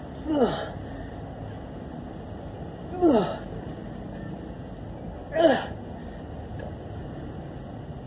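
A man's grunts of effort during kettlebell reps: three short vocal pushes about two and a half seconds apart, each falling in pitch. They sound over a steady low background noise.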